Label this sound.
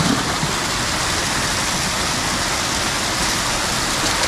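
rushing noise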